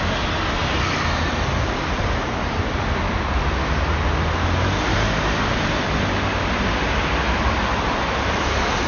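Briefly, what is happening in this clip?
City street traffic: a continuous rumble of car and scooter engines.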